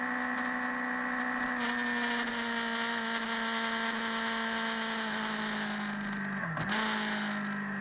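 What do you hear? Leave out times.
Motorcycle engine running at steady road speed, heard from on the bike with wind rushing past.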